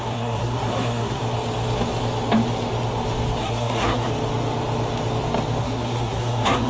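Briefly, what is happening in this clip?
Food sizzling on a grill, a steady hiss over a constant low hum, with a few short sharp clicks.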